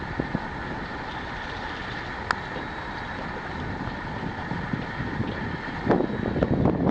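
Wind buffeting the microphone over a steady mechanical hum on a boat. A single sharp click comes about two and a half seconds in, and the wind gusts harder near the end.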